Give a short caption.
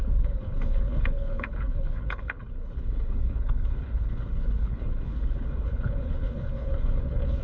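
Airflow buffeting the wing-mounted camera's microphone as a tandem hang glider flies under boat tow: a loud, steady rumble of wind, with a wavering drone-like tone running through it and a few faint ticks.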